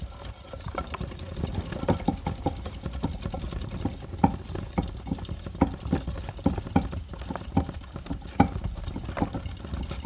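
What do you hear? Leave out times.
Clear plastic hamster exercise wheels turning as hamsters run in them: a steady low rumble with irregular clicks and knocks of the wheels rattling on their stands.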